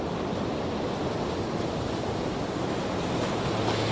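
Floodwater rushing across a road as a steady wash of noise, with wind buffeting the microphone. A steady low hum comes in near the end.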